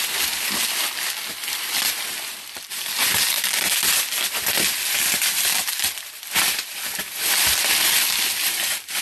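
Plastic bubble wrap crinkling and rustling as it is handled and pulled off a wrapped item, with sharp crackles now and then, the loudest about one and a half, four and a half and eight and a half seconds in.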